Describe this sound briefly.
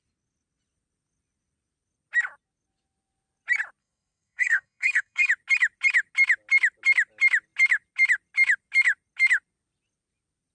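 Grey francolin calling.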